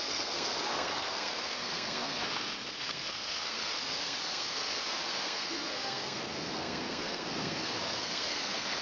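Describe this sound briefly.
Small waves of a calm sea washing onto the beach, a steady surf wash.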